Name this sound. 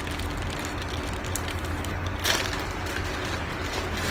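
room noise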